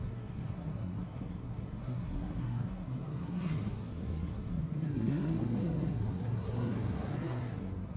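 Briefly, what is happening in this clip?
Outdoor city street ambience.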